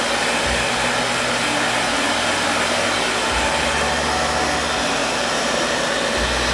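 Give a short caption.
Handheld electric hot-air dryer blowing steadily over a freshly varnished decoupage shell pendant to dry the varnish coat.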